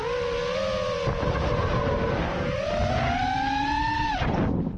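FPV quadcopter's brushless motors whining, the pitch wandering with the throttle, then climbing over a second or so before cutting off sharply near the end as the throttle is chopped, leaving a rush of air.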